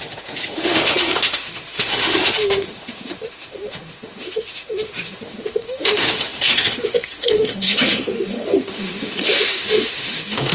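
Domestic pigeons cooing, many short low coos overlapping. A few brief scratchy noises come in between, the loudest about two-thirds of the way through.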